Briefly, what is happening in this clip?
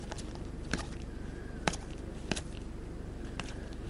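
A stack of Bowman Chrome baseball cards being flipped through by hand, giving a handful of faint, sharp clicks as card edges snap past one another, over a low steady hum.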